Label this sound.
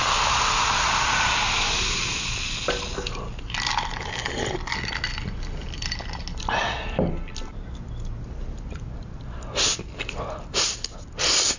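eating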